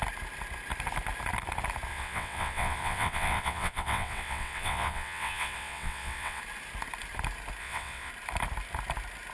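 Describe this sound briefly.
Go-kart engine running at speed, its pitch rising and falling as the throttle is worked through the corners, mixed with heavy wind buffeting on the onboard microphone.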